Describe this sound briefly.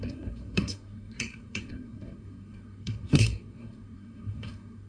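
Small flush cutters snipping the excess wire leads of soldered through-hole resistors on a circuit board: a series of sharp snips, irregularly spaced.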